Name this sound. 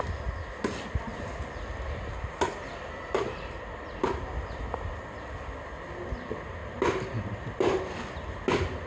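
trowel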